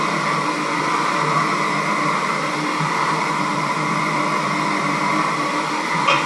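Steady fan-like hiss with a faint hum, and a single sharp click about six seconds in.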